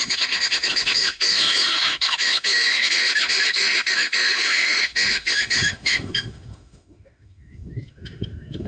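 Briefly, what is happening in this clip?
Helmeted guineafowl giving a rapid, harsh, repeated cackling chatter.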